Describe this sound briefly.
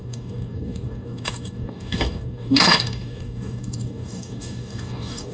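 Tape being worked off a rolled diamond-painting canvas by hand.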